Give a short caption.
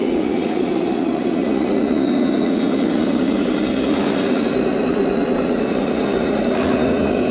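Radio-controlled Axial rock crawler's electric motor and geared drivetrain running steadily as it crawls over rock, with a few light knocks.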